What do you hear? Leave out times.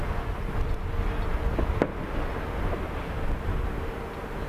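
Far-off fireworks shells bursting.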